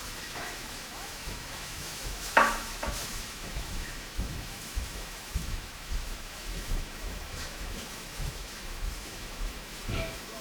corridors, Nanzenji zen garden, Kyoto - dim lights, windows wide open
gardens sonority
wooden floor, steps, murmur of people, bamboo tube ... and distorted microphones connection
Kyōto-fu, Japan